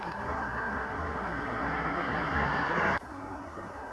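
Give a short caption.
Road traffic noise: a steady hiss of passing cars that grows louder.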